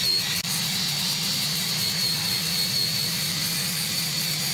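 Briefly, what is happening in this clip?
Handheld circular saw running and cutting through a wooden tabletop.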